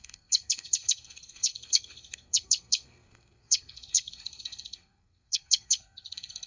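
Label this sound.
prinia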